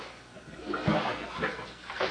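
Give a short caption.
Bath water splashing and sloshing irregularly in a tub as a Dalmatian is washed by hand.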